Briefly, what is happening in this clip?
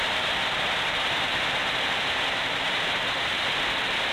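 Several Mamod toy stationary steam engines steaming together, giving a loud, steady hiss of escaping steam and exhaust.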